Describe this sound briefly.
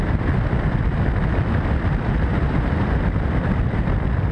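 MD600N helicopter in flight: a steady, deep rumble of rotor and turbine engine, mixed with wind rushing over the microphone.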